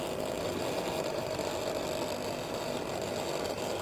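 Electric mixer grinder running at speed, grinding a dry red chilli-garlic chutney to powder in its jar. It is switched off and cuts out suddenly near the end.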